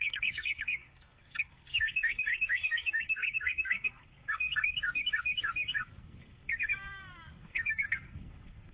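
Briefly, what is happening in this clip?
Yellow-vented bulbul (trucukan) calling: short bubbly chattering phrases repeated over and over.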